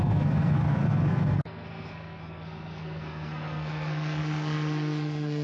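Loud road and engine roar inside a van's cabin while driving through a road tunnel, cut off suddenly about one and a half seconds in. Then a small propeller airplane flying overhead: a steady engine drone that grows louder as it approaches.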